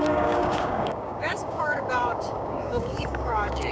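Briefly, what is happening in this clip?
Outdoor ambience fading in as a steady rumble.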